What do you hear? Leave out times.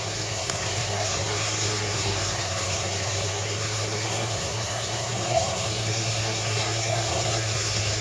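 Engine of a modified Land Rover Series off-roader running under load as it crawls up steep slickrock, getting steadily louder as it nears.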